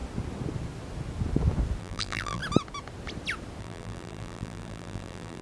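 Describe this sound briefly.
Squeaking and thumps from an Australian shepherd puppy playing ball on carpet.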